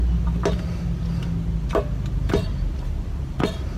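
Trumpet piston valves being pressed and released to finger a D major scale without a note played: four faint clicks at uneven intervals.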